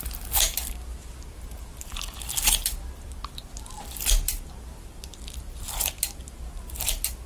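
Kitchen scissors snipping through a large cheese-topped meatball in a dish of stew: about five quiet, separate snips spread a second or two apart.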